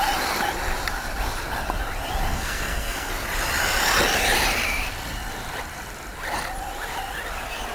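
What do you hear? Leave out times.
Radio-controlled off-road buggy driving over rough grass and dirt, its motor rising and falling with the throttle, with several louder bursts as it speeds up.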